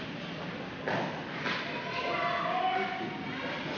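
Indistinct voices of spectators at a youth ice hockey game, with a sharp knock about a second in and another just after, and a drawn-out call near the middle.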